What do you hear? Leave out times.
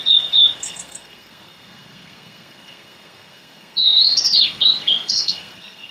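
Male blue-and-white flycatcher singing.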